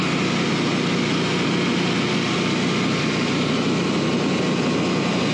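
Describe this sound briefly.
Honeywell home standby generator's engine running loud and steady in manual mode. This is a test run to reproduce a low-oil-pressure shutdown, with the oil level fine and a bad oil pressure switch blamed.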